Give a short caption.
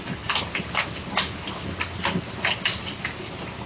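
Wooden pepper mill being twisted by hand, crushing peppercorns with a run of short, irregular crunching clicks.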